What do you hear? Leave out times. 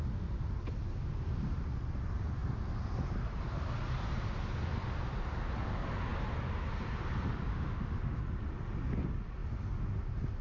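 Wind buffeting the microphone of a camera riding along on a bicycle, as a steady low rumble.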